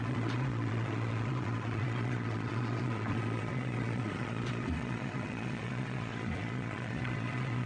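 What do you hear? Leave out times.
A steady low mechanical hum, with a few faint, irregular knocks from the cane and footsteps on the floor.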